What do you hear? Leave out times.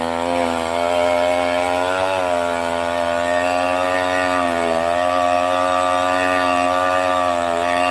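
Two-stroke chainsaw running at high revs.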